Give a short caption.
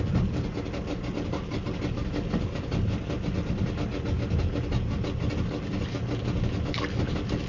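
A boat engine idling: a steady low rumble that does not change.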